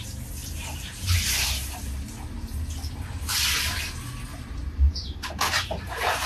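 Laundry being rinsed by hand in a plastic basin: water splashes and streams back into the basin in several bursts as the wet cloth is lifted and dunked. About five and a half seconds in there is a brief sharp knock.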